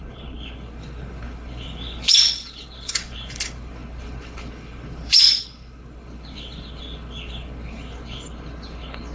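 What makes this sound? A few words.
woodpecker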